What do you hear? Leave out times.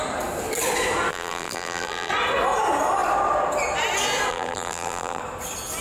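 Badminton rally.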